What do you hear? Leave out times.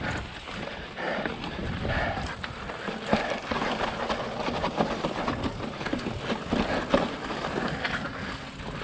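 Fezzari La Sal Peak mountain bike rolling over rough, wet slickrock: tyres scrubbing on rock and grit, with irregular knocks and rattles from the bike as it drops over ledges, louder clatter in bursts.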